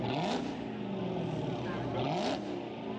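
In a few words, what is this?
car engine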